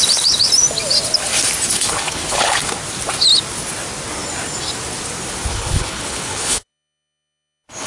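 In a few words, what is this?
bird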